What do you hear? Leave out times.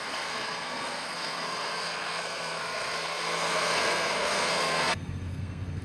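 McCormick ZTX 260 tractor's engine running steadily under load as it pulls a five-furrow Kuhn Vari-Master plough through the soil.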